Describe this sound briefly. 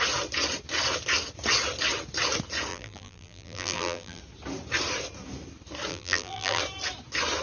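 Milk squirting from a cow's teats into a plastic bucket during hand milking, in quick rhythmic jets that hiss and splash as they hit the milk.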